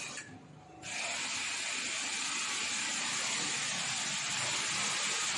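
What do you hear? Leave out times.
Electric high-pressure hot water jet machine spraying through its lance, a loud steady hiss of the water jet with a faint hum beneath.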